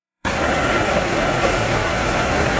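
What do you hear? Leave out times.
Komatsu D375A-6 bulldozer's big diesel engine idling steadily, with a broad hiss over the engine note.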